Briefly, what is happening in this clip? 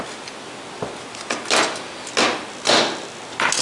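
Irregular small clicks, taps and light clatter of a netbook's plastic case and metal hinge parts being handled with a screwdriver during disassembly.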